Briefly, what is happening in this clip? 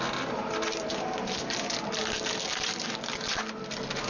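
Crinkling and tearing of a trading-card pack's foil wrapper being opened by hand.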